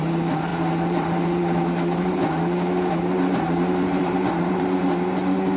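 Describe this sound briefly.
Electric mixer grinder running loaded, grinding soaked urad dal into batter.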